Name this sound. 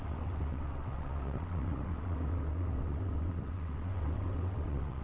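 car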